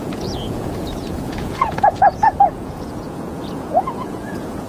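Spotted hyena giggling: a quick run of about five short, high-pitched yelping notes about two seconds in, then a single rising note near the end.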